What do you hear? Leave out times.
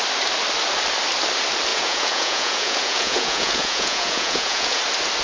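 Heavy rain pouring down in a steady loud hiss, with floodwater running through the street.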